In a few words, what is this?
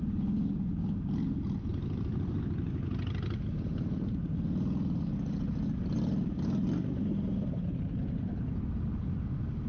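motorcycle engine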